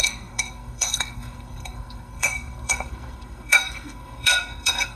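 Metal spoon clinking against the rim of a ceramic plate while scraping ground pine nuts off it into a pan: about nine sharp, ringing clinks at irregular intervals, the loudest in the last two seconds.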